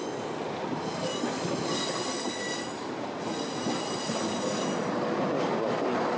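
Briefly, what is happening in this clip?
Diesel multiple units rolling slowly through a station over curved track, their wheels squealing.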